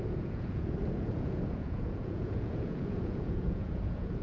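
Wind rushing over an action camera's microphone in flight under a tandem paraglider: a steady, fairly loud buffeting noise, heaviest in the lows.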